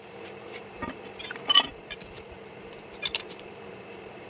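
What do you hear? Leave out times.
Clinks and knocks of steel as a welded plate is handled and clamped into a metal lathe's four-jaw chuck.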